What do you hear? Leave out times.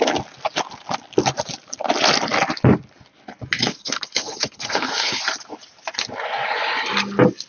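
Plastic wrap crinkling and a stack of rigid plastic top-loader card holders clattering as they are unwrapped and handled by hand.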